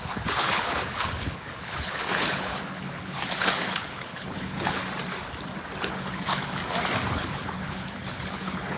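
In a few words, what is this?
wind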